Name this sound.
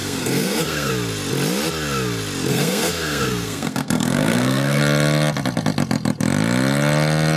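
motorcycle engine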